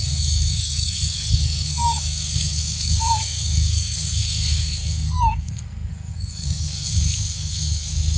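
Steady high-pitched insect drone that breaks off for about half a second a little after the middle and then starts again, over a low rumble. A bird gives a short, slightly falling note a few times.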